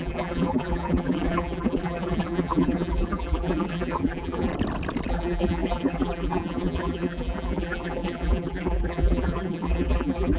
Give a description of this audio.
Dual MS recording of water flowing over rocks down a small cascade combined with hydrophone recording from the frozen surface of the pool into which the water is flowing.